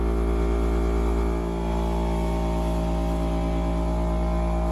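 Electric air compressor running steadily, with a spray gun hissing as it sprays paint.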